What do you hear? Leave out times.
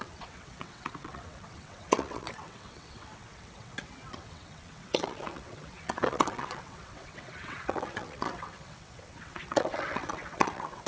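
Tennis balls struck by rackets and bouncing on the court during a ball-feeding drill: a series of sharp pops at irregular intervals, some coming in quick pairs.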